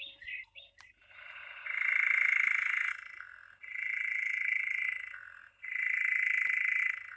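Recording of a European nightjar churring, played through a children's sound book's small speaker: three long, even churrs of about two seconds each, with a click about half a second in.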